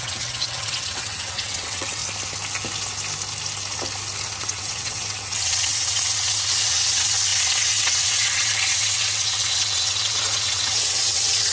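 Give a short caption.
Beef steaks sizzling as they fry in a pan with garlic cloves, turned now and then.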